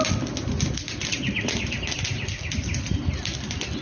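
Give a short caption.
Wood fire crackling and popping with many sharp snaps over the low, steady rush of the flames. Birds call in the background.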